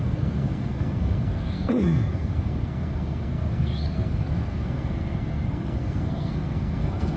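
Steady low rumble of distant road traffic. About one and a half seconds in, a short loud sound slides quickly down in pitch, with a few faint high chirps later on.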